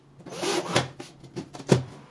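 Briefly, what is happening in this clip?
Aluminium drawer panels and plastic rails being handled and fitted together on a table.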